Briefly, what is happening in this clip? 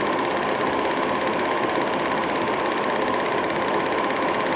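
Film projector running, a steady rapid mechanical clatter from its motor and film-advance mechanism that holds unchanged throughout.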